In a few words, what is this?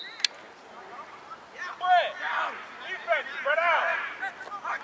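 voices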